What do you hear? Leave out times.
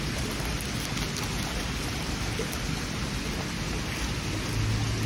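Rain falling, a steady even hiss.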